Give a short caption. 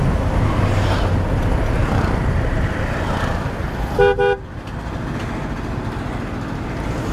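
Motorcycle riding along a road: engine and wind noise.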